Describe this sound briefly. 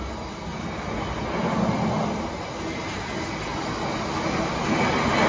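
Freightliner diesel freight locomotive passing at speed.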